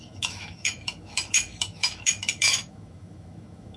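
Light clinking: about ten quick chinks, each with a brief ringing tone, over about two and a half seconds, as hard glass or metal is struck lightly.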